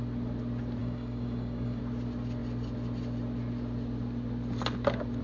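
Steady low electrical hum with a faint whir, as from a kitchen appliance or fan. Two quick clicks come near the end as a plastic spice container is handled.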